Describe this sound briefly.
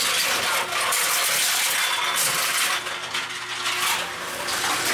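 Tomra T-53 reverse vending machine taking in aluminum cans one after another: steady motor hum with the repeated clattering and clinking of cans being carried through and dropped into its bin.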